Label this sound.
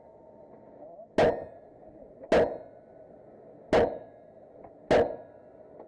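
gunshots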